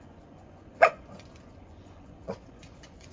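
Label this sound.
dog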